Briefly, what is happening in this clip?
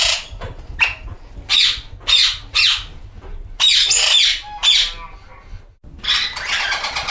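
Budgerigars (pet parakeets) chirping and chattering in quick runs of short, high calls with brief pauses.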